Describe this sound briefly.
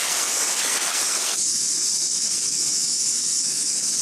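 Loud chorus of cicadas, a steady high-pitched shrill, over a broad rushing noise.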